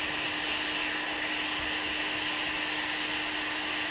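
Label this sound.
hot air station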